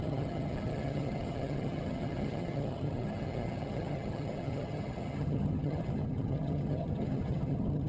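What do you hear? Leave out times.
1956 Cessna 172's Continental O-300 six-cylinder engine, heard inside the cabin, running steadily at low power through the approach and touchdown of a soft-field landing on a grass strip.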